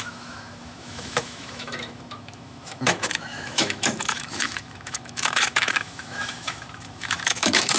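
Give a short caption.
Plastic clicks and rattles of a compact cassette being handled in its clear case, taken out and loaded into the cassette door of a Marantz 5220 deck. The clicks come in several short clusters.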